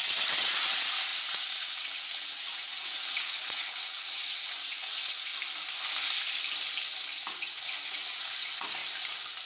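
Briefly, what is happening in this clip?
Marinated katla fish pieces sizzling in hot mustard oil in a kadai, with a spatula moving them.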